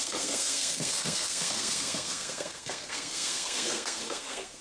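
Cardboard box flaps being lifted and folded back by hand: soft scraping and rustling of corrugated cardboard, with a couple of light ticks.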